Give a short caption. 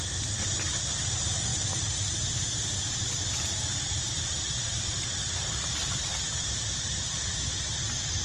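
Steady outdoor ambience: a constant high-pitched hiss over a low rumble, with no distinct events.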